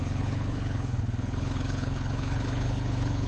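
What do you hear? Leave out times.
A Honda four-wheeler's single-cylinder engine running steadily as the ATV rides along a dirt trail.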